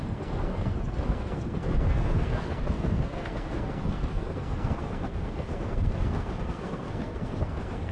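Wind buffeting the microphone over a continuous low rumble, with no clear tones or distinct events.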